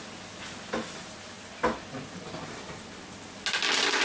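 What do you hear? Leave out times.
Food packets and plastic bags being handled on a table: soft rustling with a few light knocks.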